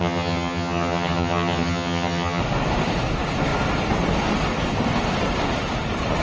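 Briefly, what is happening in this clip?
Pak Business Express passenger coaches running past at speed behind a GMU-30 diesel locomotive, a steady unbroken noise of steel wheels on the rails.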